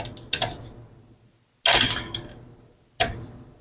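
A few sharp metallic clicks from a socket wrench on the flange bolts of a Honda GX340's gear reduction cover as the bolts are brought halfway tight in a crisscross pattern. The loudest clicks come in a short cluster about two seconds in, with single clicks before and after.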